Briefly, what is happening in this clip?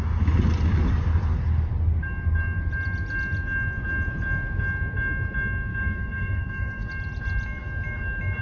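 Grade-crossing warning bell ringing as the gates come down.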